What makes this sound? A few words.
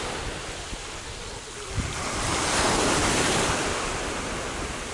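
ocean waves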